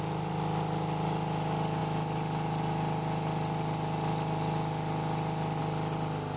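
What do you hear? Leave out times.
Engine of a Miller engine-driven welder running steadily.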